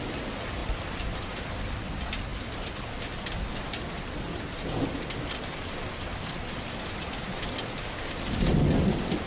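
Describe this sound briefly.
Heavy rain falling steadily, with a fine patter on top and soft low swells underneath.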